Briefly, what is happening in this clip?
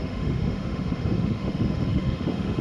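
Delta WASP 3MT delta 3D printer with a pellet extruder running.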